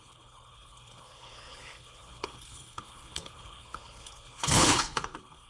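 Hand-handling noise of an electric starter motor being fitted to a Sea-Doo engine case: a few light clicks of metal parts, then a louder half-second scrape about four and a half seconds in, with more small clicks near the end.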